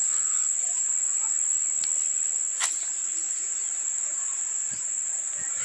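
Steady, unbroken high-pitched insect trill, with a couple of faint clicks a few seconds in.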